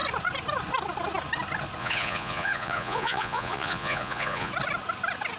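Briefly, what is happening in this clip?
Video audio played sped-up in reverse as a rewind effect: a fast, garbled, chirping chatter.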